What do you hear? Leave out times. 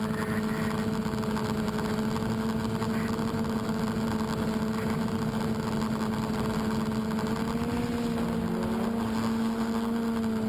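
The electric motors and propellers of an FPV aircraft running in flight, heard from the onboard camera as a steady hum with a layer of wind rush.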